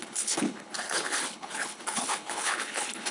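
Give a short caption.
A cardboard box being opened by hand and a bulb drawn out of its paper wrapping: rustling, crinkling and scraping of paper and card, with a few sharp clicks.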